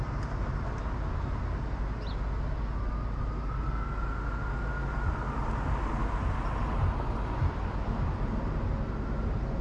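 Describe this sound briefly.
Car driving in city traffic: a steady low rumble of engine and tyres on the road.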